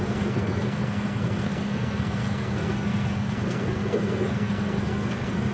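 Heavy machinery running steadily: an electric-driven drum wood chipper spinning, with a tracked grapple log loader working beside it. The sound is a loud, even machine hum with no sudden breaks.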